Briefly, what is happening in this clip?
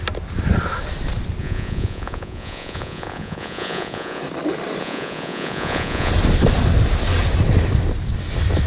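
Wind buffeting the microphone of a first-person camera on a skier going downhill, with the hiss and scrape of skis on snow.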